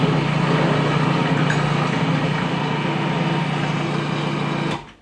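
Countertop food processor motor running steadily, mixing chocolate cookie batter, with a low, even hum. It switches off abruptly about five seconds in.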